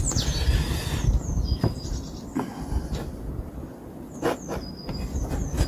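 A utility knife cutting gasket paper against the edge of a metal crankcase door on a wooden bench: a few light clicks and knocks. Birds chirp in the background.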